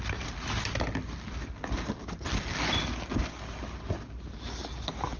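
Rustling and crinkling of an art print and its packaging being handled and laid down, with scattered small clicks.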